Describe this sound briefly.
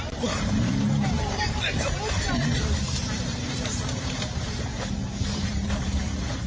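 Indistinct voices of onlookers calling out over a steady low rumble.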